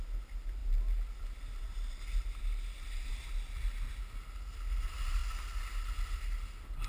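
Wind rumbling on a body-worn camera's microphone, with skis hissing over packed snow during a downhill run. A sharp click comes right at the start, and the rumble eases off near the end as the run slows.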